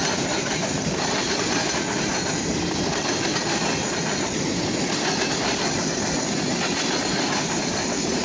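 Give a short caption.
Norfolk Southern manifest freight cars rolling past close by: a steady, loud rumble of steel wheels on rail, with clickety-clack from the wheels crossing rail joints and switches and a faint steady high ring underneath.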